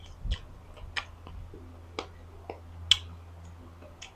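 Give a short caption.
Close-miked chewing of crunchy guava slices.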